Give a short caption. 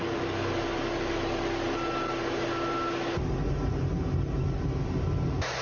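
Heavy forestry machinery working: engine and hydraulic noise from tree-felling and mulching machines, changing abruptly a few times. Short beeps at one pitch repeat in several runs.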